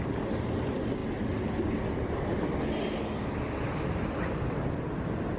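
Loud, steady rumble of a downtown street, with the running clatter of a rail vehicle on city tracks. It cuts off abruptly at the end.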